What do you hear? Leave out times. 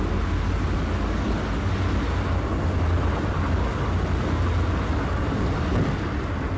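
Skoda Felicia pickup's 1.3-litre petrol engine and tyre noise while driving slowly, heard from inside the cab.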